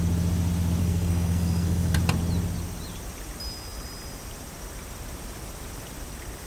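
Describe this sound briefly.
Ambient sound-art soundscape.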